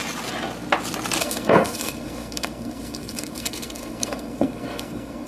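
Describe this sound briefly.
Plastic cling wrap crinkling as it is peeled back off a bowl of microwave-steamed potatoes.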